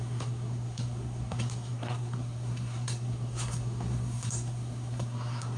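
Trading cards being handled and flicked through by hand: scattered light clicks and taps, over a faint steady low hum.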